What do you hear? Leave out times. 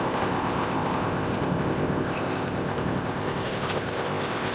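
Steady road and engine noise from a motorhome driving along at an even pace, with no distinct knocks or changes.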